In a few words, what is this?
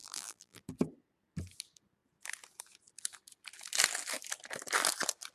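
card pack wrapper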